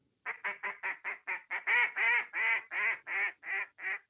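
A hand-blown duck call giving a long run of quick quacking notes, about five a second, as a hunter would call to ducks from the blind rather than on a contest stage. The notes are loudest in the middle and grow softer toward the end.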